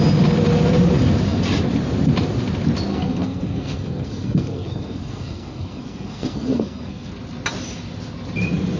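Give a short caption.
Cabin ride noise of a PAZ Vector Next city bus on the move: a low engine drone with road and body rattle.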